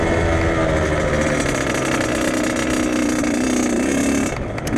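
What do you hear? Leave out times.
Dirt bike engine heard up close from the bike as it is ridden around a motocross track, revving up and down through the gears, its pitch climbing and falling again and again. Several times the sound drops briefly as the throttle is closed.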